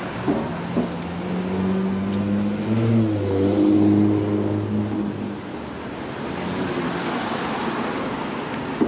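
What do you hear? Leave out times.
Outdoor street ambience: a steady wash of traffic noise.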